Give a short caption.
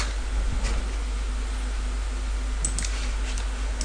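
Computer mouse clicks and keyboard key presses, sharp and irregular, over a steady low hum.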